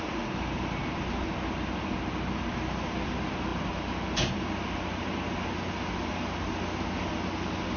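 Steady low machine hum, with one sharp click about four seconds in.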